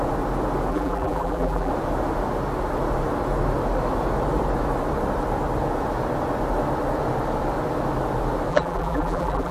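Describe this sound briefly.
Steady road and engine noise of a car driving, a continuous rumble with a low hum.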